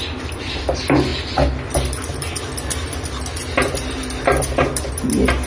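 Rolling pin clicking and knocking irregularly against the rolling board as a stuffed puri is rolled out.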